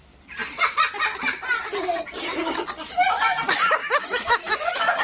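A group of young people laughing together, several voices overlapping with some chatter, starting after a brief lull about half a second in.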